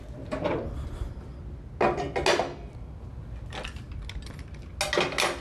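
Metal parts of a 1954 Shopsmith Mark V clanking and rattling as they are fitted onto the machine's table to set it up as a table saw: several separate bursts of clatter, the loudest about two seconds in and another near the end.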